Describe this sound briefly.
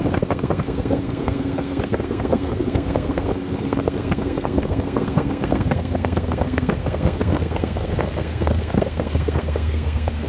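Bass boat running across a lake under its outboard engine: a steady low engine drone under loud wind buffeting the microphone and water rushing past the hull.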